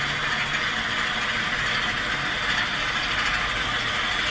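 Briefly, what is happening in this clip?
Bachmann Class 25 model diesel locomotive running along the track: a steady low running noise from its motor and wheels on the rails.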